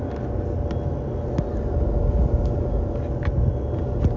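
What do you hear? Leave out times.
A motor-driven machine running steadily with a low rumble and a constant hum.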